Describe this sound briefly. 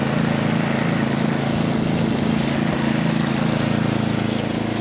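Craftsman 10/29 snowblower's Tecumseh Snow King single-cylinder engine running steadily, its tone shifting slightly a few times.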